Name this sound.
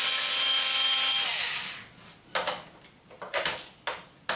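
electric screwdriver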